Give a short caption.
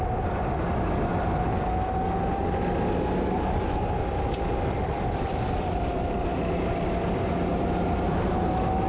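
Go-kart engine running at racing speed, its whine rising and falling slowly several times as the kart accelerates and slows for the corners, over a constant low rumble.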